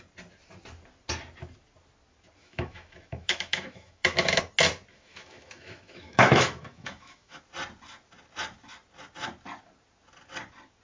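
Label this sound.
wood file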